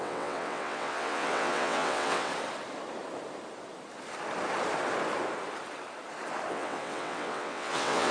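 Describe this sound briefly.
Sea waves washing in.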